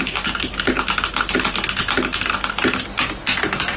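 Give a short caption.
Fast, continuous typing on a Royal Kludge RK68 mechanical keyboard with its stock RK brown tactile switches: a dense clatter of keystrokes.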